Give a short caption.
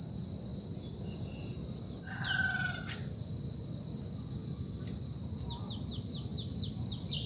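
Insects chirping in a steady, rapid pulsing trill.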